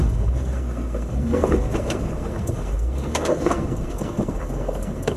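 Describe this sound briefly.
Jeep Wrangler Rubicon crawling slowly over a rough off-road trail: a low engine rumble that swells and eases, with irregular knocks and clunks from the tyres and suspension on rock.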